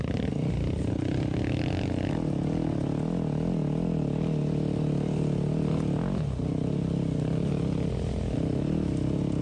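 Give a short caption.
Yamaha WR 250 F four-stroke single-cylinder dirt bike engine running at low and middle revs on a trail ride. Its pitch rises and falls as the throttle is opened and rolled off, with clattering knocks from the bike over rough ground.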